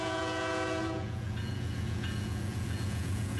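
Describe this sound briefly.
BNSF ES44DC diesel locomotive sounding its air horn in the grade-crossing signal, long, long, short, long, over the low rumble of its engine, which grows louder as the train approaches.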